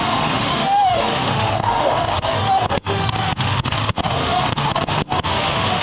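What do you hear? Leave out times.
Demolition derby cars running and revving in a mud arena, with occasional sharp knocks, under loud, steady spectator voices.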